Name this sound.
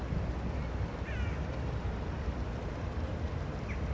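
ambient noise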